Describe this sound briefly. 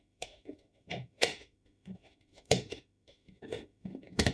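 Clear plastic moss pole being pressed and snapped shut around sphagnum moss: irregular sharp plastic clicks and snaps, a few of them loud, with crinkling and rustling of the plastic and moss in between.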